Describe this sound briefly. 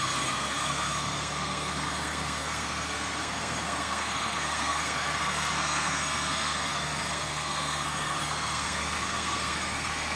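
Cessna LC42-550FG Corvalis's six-cylinder piston engine and propeller running at low taxi power, a steady drone.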